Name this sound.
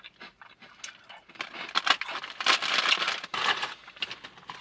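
chip bag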